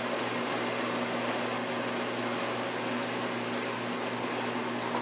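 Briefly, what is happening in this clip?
Steady kitchen whir with a low hum, from the ventilation and the lit gas burner under a frying pan of soy milk heating up.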